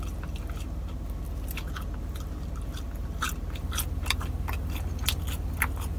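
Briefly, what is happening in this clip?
Close-up mouth sounds of a person chewing grilled chicken.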